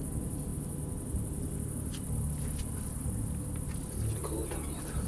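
Crickets trilling in a steady, high-pitched chorus over a low rumble.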